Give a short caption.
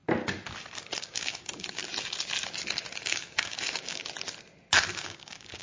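Foil wrapper of a trading card pack crinkling as it is handled and torn open.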